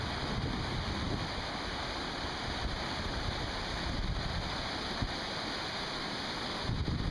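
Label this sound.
river rapids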